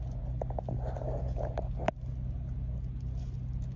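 Semi-truck engine idling, a steady low hum heard inside the cab, with a single sharp click about two seconds in.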